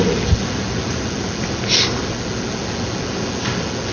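A pause in a preacher's amplified speech: steady low room noise through the microphone, with a faint knock about half a second in and a short breath at the microphone about two seconds in.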